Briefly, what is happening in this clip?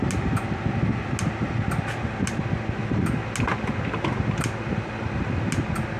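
Zareba Red Snap'r LI30C electric fence charger, repaired with a replacement transformer, running and pulsing into a fence tester.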